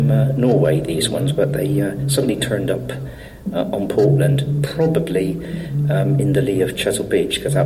ivon oates - Portland Stone: sound installation Fishermans Row Portland Dorset UK
Sound installation commissioned work for b-side Weymouth and Portland Dorset UK